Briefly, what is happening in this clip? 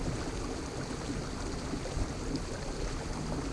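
Steady hiss of water rushing along the hull of a fishing kayak running fast under motor power.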